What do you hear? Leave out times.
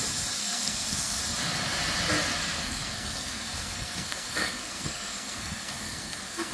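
Standing steam locomotive hissing steam from around its cylinders, over a steady low rumble.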